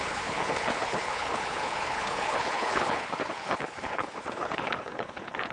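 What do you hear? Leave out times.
Wind rushing over the microphone together with urethane longboard wheels rolling fast on asphalt at downhill speed.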